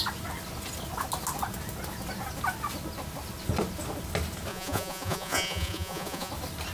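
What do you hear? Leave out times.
Chickens clucking in the background, with scattered sharp clicks and knocks of a metal spoon and ingredients against a stainless steel bowl.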